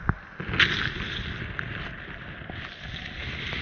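Small waves washing up the sand and over a camera lying at the water's edge, with water sloshing around it, a surge about a second in, and a few sharp clicks.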